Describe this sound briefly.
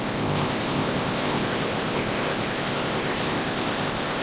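Rushing water of a burn tumbling over a waterfall and rapids in a steep rocky gorge.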